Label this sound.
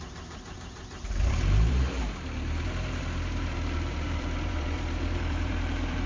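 skid steer engine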